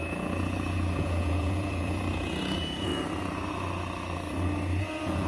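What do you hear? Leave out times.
Electric hand mixer running steadily, its beaters churning thick cake batter in a glass bowl. The motor's whine wavers slightly in pitch as the beaters work through the batter.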